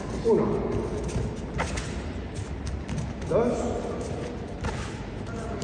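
Bare feet stepping and shuffling on judo tatami mats during a counted kouchi gari footwork drill, with one sharp knock about one and a half seconds in.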